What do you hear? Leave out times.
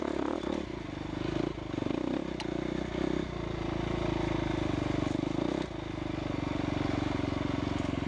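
Husqvarna FE350 single-cylinder four-stroke dirt bike engine running under load.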